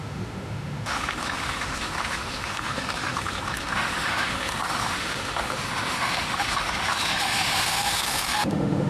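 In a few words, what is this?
frying pan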